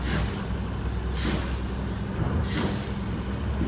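Garbage truck engine running with a steady low rumble, broken by three short sharp hisses of released air about a second apart, typical of the truck's air brakes.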